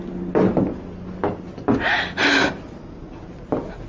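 A woman crying: a few short sobbing gasps and sniffs, the two loudest near the middle, in a small room.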